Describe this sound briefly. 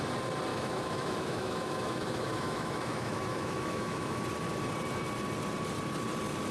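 John Deere 9970 spindle cotton picker running while picking cotton: a steady, heavy machine noise from the engine and picking units.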